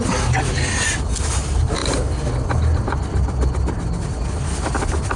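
Hand screwdriver turning small machine-thread screws into a yoke steering wheel's frame: faint scattered clicks and scrapes, with two sharper clicks, one a little over one and a half seconds in and one near the end, over a low steady hum.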